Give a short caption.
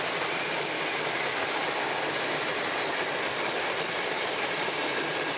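Passenger coaches rolling past close by, steel wheels running on the rails with a steady, loud rolling noise.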